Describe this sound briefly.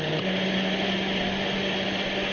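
Electric kitchen blender running and being switched up through its speeds.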